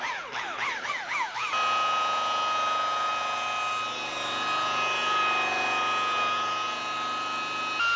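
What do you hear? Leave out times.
Machine polisher with a wool pad running on a boat's gelcoat, cutting oxidation with compound.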